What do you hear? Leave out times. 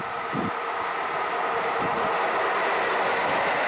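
EU07 electric locomotive hauling a passenger train, approaching and passing close by.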